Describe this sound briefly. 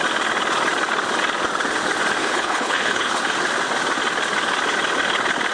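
Sulzer 6LDA28 six-cylinder diesel of a BR Class 25 locomotive working flat out: a steady, unbroken full-power thrash, heard from the side of the moving train.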